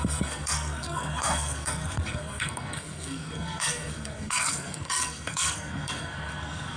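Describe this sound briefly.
Steel spoon knocking and scraping against a steel plate and a stainless-steel mixer-grinder jar as lumps of jaggery are tipped into the jar: a string of sharp metallic clinks.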